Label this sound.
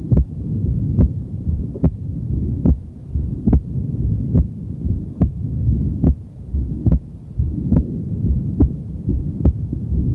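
heartbeat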